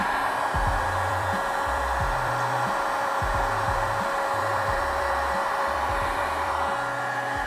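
Electric heat gun running steadily, a whoosh of blown air with a faint whine, shrinking heat-shrink tubing over a soldered wire joint.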